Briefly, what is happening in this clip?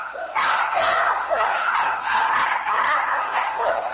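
Many dogs in a pound's kennels barking at once: a loud, unbroken din of overlapping barks.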